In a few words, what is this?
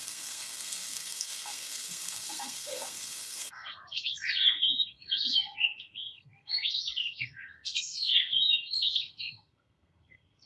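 bird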